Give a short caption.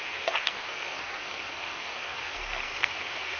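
Steady rush of flowing river water close to the microphone, with a couple of short splashes from a person moving in the water.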